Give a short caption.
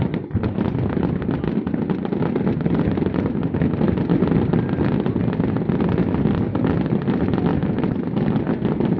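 Fireworks display going off continuously: a dense, unbroken run of bangs and crackles.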